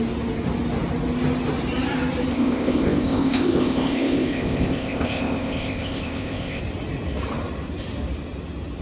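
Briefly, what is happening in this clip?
Electric passenger train running past along a station platform: a steady rumble of wheels on rail with motor tones.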